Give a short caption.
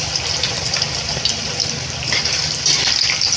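Hot cooking oil sizzling and crackling as cubes of tempe fry in a wok.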